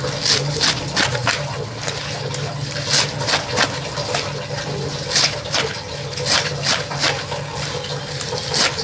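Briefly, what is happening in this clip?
Knife chopping leafy greens against a metal tray.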